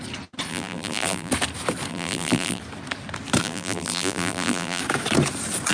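Cardboard box and packaging being handled and opened by hand: a run of irregular crinkles, taps and rustles.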